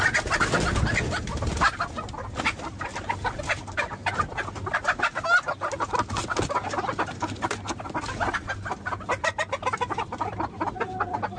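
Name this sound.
chicken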